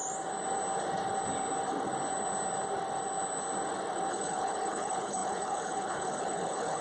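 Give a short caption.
A stainless-steel 15 kg industrial washer extractor running, with a steady mechanical whir.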